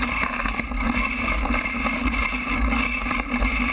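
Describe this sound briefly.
Mountain bike riding over a dirt track, heard through a bike-mounted action camera.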